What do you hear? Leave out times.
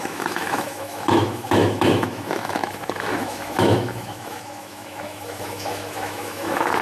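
A liquid-filled latex balloon squeezed and kneaded by hand, with short rubbery squeaks and squelches in bursts.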